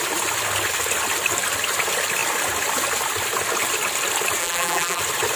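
Forest stream running steadily.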